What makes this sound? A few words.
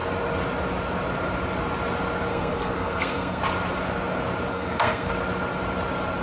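factory machinery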